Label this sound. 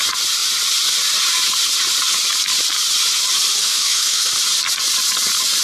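boat spray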